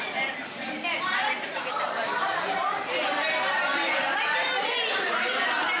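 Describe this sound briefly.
Speech only: boys talking back and forth, with other voices chattering behind them.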